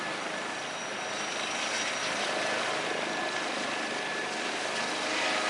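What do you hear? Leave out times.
Airbus H160 helicopter running on the ground with its rotors turning: its twin Safran Arrano turboshaft engines whine steadily under the rotor noise.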